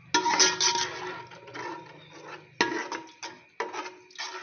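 Spoon stirring a thick, wet spinach mixture in a cooking pot, with a wet squelching sound and several knocks and scrapes against the pot.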